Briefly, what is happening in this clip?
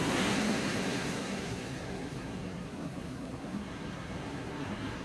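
Sea surf breaking onto a sandy beach and low rocks.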